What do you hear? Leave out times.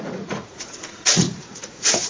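Irregular metallic clinks and clatter of wrenches working the brass flare nuts on an air conditioner outdoor unit's service valves, as the copper refrigerant lines are tightened.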